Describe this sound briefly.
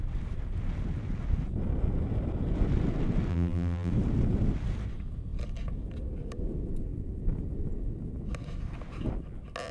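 Airflow buffeting a camera microphone during a paraglider flight.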